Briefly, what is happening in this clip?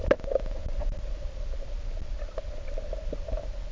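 Muffled, low underwater rumbling and sloshing of water moving around a submerged camera during a swim, with a few sharp clicks.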